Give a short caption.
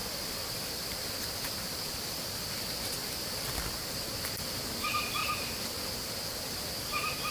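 Steady high-pitched drone of an insect chorus.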